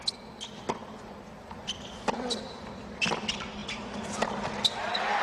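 Tennis rally on a hard court: racquets striking the ball about once a second, with short shoe squeaks between the shots. Crowd noise swells near the end.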